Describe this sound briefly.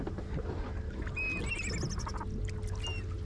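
Steady low rumble of an idling boat with a faint constant hum, under knocks and rustles as a fishing line with two sand dabs is hauled up by hand. A few short high squeaks come through now and then.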